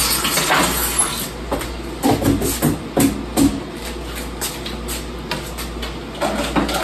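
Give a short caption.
Kitchen tap running into the sink while dishes are washed by hand, with clinks and knocks of crockery.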